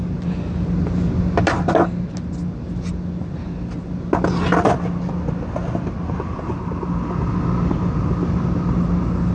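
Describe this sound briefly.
Skateboard on a concrete skatepark: a few distant clacks of the board.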